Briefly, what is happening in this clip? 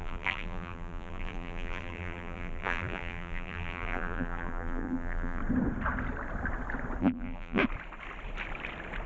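Seawater sloshing and slapping against a surfboard and a GoPro camera at the water's surface, with many short splashes and wind on the microphone.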